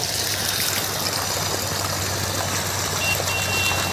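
Steady rush of water flowing from a 900 W BLDC solar pump's outlet, with a low hum beneath it.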